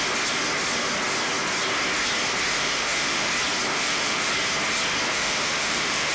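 Gas torch burner running flat out, a steady loud rushing flame heating the boiler pot of a Hero's steam engine.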